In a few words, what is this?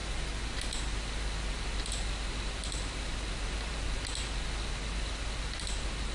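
computer mouse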